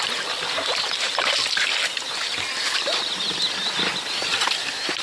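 A small released fish thrashing in very shallow water at the edge, giving irregular small splashes and slaps, the loudest about one and a half seconds in.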